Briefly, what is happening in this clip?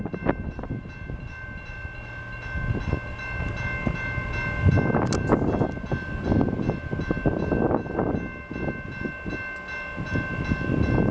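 Wind buffeting the microphone in irregular gusts over a steady high-pitched ringing of several tones, as a diesel freight locomotive approaches from a distance.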